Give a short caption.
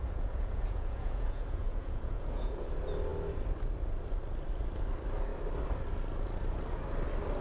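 Motorcycle engine running while riding at low speed, with wind rumbling on the microphone. The engine note rises and falls several times in the first part.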